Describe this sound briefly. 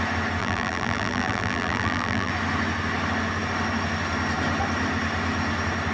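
Track-laying machine running steadily, its engine and sleeper conveyor making a constant mechanical drone.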